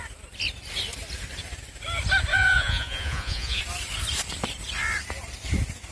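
A rooster crows about midway, and shorter arched bird calls come before and after it, over a low rumble.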